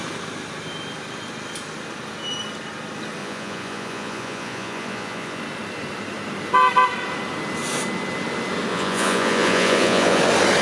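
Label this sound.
road traffic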